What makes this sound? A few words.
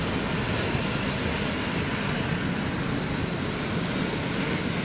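electric locomotive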